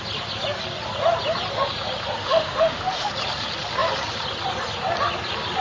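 Many birds calling at once: a dense chorus of short overlapping chirps and calls, a few of them louder about a second and a half and about two and a half seconds in.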